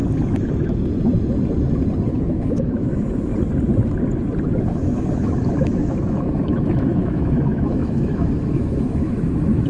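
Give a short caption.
Steady, muffled low rumble of water picked up by a submerged microphone: the dull sound of being under water.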